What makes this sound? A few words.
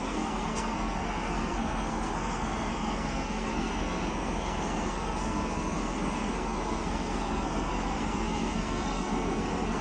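diesel locomotive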